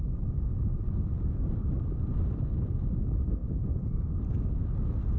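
Wind buffeting the microphone on an open boat: a steady low rumble with a faint steady high tone above it.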